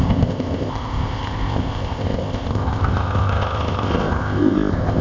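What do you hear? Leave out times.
Enduro motorcycle engine being ridden hard over rough dirt.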